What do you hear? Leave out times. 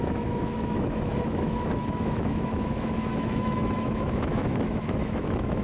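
Running noise of an EMU local train heard from its open doorway while under way, with wind buffeting the microphone.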